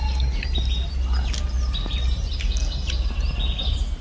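Small birds chirping and twittering, with short high calls scattered through, over a steady low background rumble.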